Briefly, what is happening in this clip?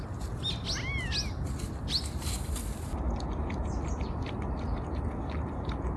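A few short bird chirps over dry fallen leaves rustling under walking cats.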